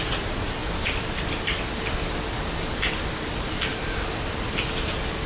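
Key presses on an HK Gaming GK61 mechanical keyboard with yellow switches: separate sharp clicks at an uneven, unhurried pace, a dozen or so strokes.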